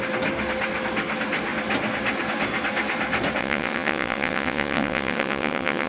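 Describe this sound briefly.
DTF printer fitted with Epson XP600 print heads printing: the print-head carriage shuttling back and forth across the film, a steady mechanical whir with fast clicking and a faint steady hum.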